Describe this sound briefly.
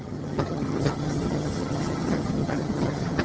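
Steam train hauled by Southern Railway S15 class 4-6-0 locomotive No. 847 running steadily along the line, the locomotive working and the wheels clattering over the rail joints.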